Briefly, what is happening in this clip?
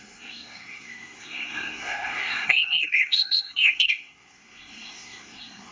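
Orange-headed thrush giving loud whistled calls.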